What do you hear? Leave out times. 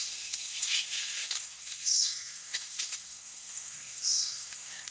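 Sharp crackles and clicks, irregular throughout, as a knife cuts and pries at the brittle charred crust of a lump roasted in campfire embers, over a steady high insect drone.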